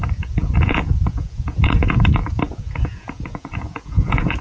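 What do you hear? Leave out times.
Wind buffeting the microphone: a low rumble with irregular crackles and clicks.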